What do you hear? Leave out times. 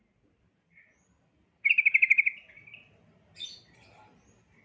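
Yellow-vented bulbul calling.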